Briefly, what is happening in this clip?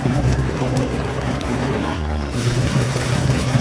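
Yuneec Q500 4K quadcopter's electric motors and propellers running, a steady hum over a rushing hiss.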